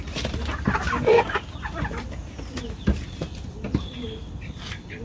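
Chickens clucking, with short low clucks repeating in the second half, mixed with a few sharp knocks and scuffs. The loudest of these is about two and a half seconds in.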